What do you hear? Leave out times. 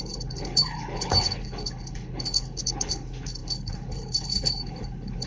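Small bell on a cat wand toy jingling in short repeated bursts as the toy is jiggled.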